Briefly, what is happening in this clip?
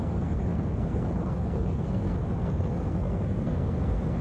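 Jet engines of a Jetstar Airbus A320-family airliner at takeoff power, heard inside the cabin as a loud, steady, low noise with rushing air through the takeoff roll, liftoff and initial climb.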